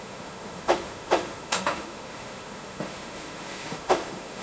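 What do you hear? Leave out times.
Dell Latitude CPt laptop booting in its docking station: a faint steady whir with sharp irregular clicks, mostly in groups of two or three.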